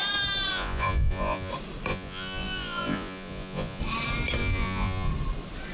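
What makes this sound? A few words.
livestock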